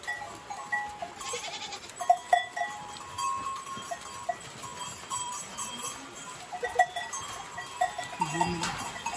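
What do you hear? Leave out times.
A herd of goats shifting about in a shed.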